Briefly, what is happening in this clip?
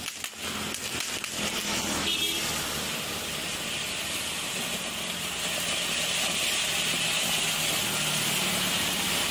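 Large ground fountain firework (an Annai rainbow colour-changing fountain) spraying sparks.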